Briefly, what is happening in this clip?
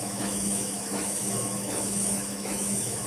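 Autoprint sheet-fed offset printing press running: a steady mechanical hum with a hiss that keeps pulsing.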